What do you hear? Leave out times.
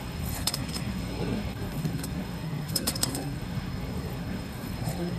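A Yorkshire terrier's metal collar tag jingling and clinking in short bursts as the dog moves about, over a steady low hum.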